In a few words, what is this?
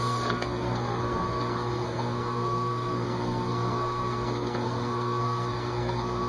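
drill press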